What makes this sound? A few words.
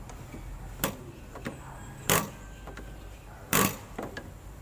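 injector nozzle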